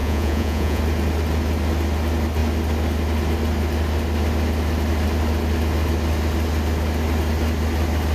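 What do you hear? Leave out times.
Large log band saw running with a steady low hum.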